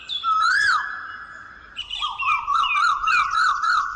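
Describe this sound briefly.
Birds chirping loudly and continuously, a looped recording of repeated calls: quick falling chirps and whistled swoops that rise and fall.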